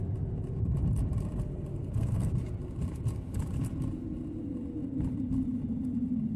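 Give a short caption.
Car engine and tyre road noise heard from inside the cabin as the car drives along a street.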